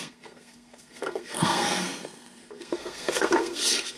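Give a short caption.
Hands rubbing and handling a foam RC plane wing while squeezing a tube of Shoe Goo into a crack in it.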